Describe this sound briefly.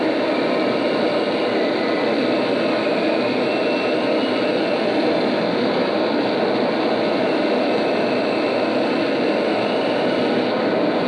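Experimental noise performance: an electric guitar fed through effects pedals and an amplifier gives a loud, steady wall of distorted noise, with faint high tones wavering above it now and then.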